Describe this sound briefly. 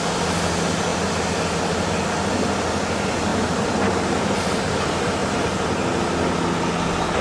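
Heavy rain pouring in a thunderstorm downpour: a steady hiss.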